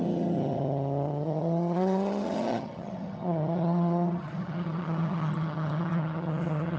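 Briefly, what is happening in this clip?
Mitsubishi Lancer Evolution VIII's turbocharged 2.0-litre four-cylinder, fitted with an upgraded turbo, accelerating away.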